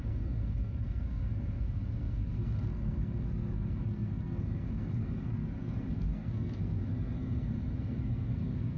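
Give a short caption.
Cabin sound of a Boeing 737-800 at takeoff power, heard from a window seat over the wing: a steady deep rumble from its CFM56-7B engines with a set of steady whining fan tones above it, as the jet finishes its takeoff roll and climbs out.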